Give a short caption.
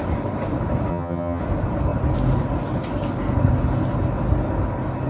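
Steady low rumble throughout, with a faint steady hum and a few faint clicks from chewing and handling a chicken shawarma wrap.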